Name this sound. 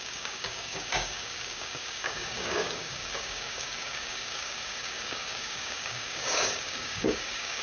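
frying onions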